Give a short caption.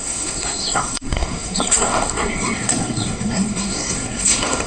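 Chickens clucking nearby.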